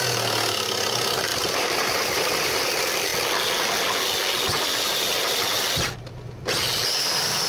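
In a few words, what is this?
angle grinder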